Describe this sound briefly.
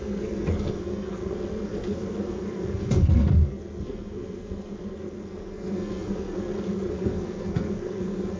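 Steady hum of a large honeybee colony buzzing on its exposed comb.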